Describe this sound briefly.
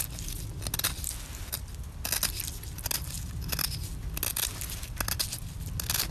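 Stiff birch bark being handled and worked: scraping and crackling as a knife point works the bark sheet and as the bark is folded and rolled into a tube.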